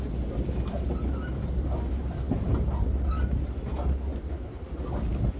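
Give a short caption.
Boardwalk tram running along the wooden boardwalk: a steady low rumble from its motor and wheels over the boards.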